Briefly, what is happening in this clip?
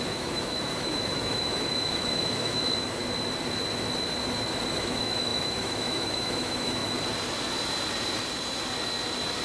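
Steady running noise of a coil car mat production line's motors and machinery, with a constant high-pitched whine over it.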